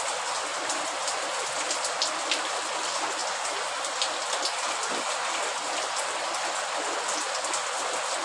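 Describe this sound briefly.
Steady rain falling: an even hiss with scattered sharp ticks of drops landing.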